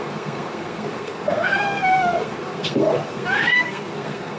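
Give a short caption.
A young domestic cat meowing over and over.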